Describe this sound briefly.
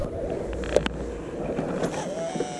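Wind rumbling on the microphone, with scattered knocks and splashes from a small boat rocking on the water.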